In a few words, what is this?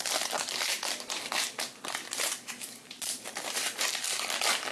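card pack wrapper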